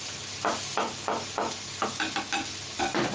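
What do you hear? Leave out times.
Chef's knife dicing cherry tomatoes on a plastic cutting board, a run of irregular sharp taps, over the steady sizzle of vegetables frying in olive oil in a steel pan.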